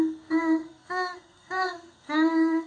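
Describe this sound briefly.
A woman humming a tune in a run of short, separate notes.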